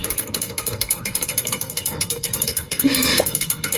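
Rapid, even mechanical clicking, many clicks a second.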